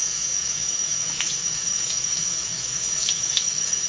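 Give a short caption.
Thin stream of water running from a kitchen faucet into the sink: a steady hiss, broken by small irregular splashes and ticks as a cat laps at the stream.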